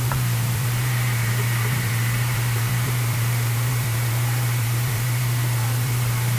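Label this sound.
hum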